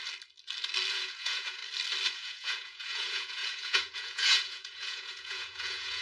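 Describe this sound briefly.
Clear plastic garment bags crinkling and rustling as folded clothes are handled in and out of them, in a near-continuous run with short pauses.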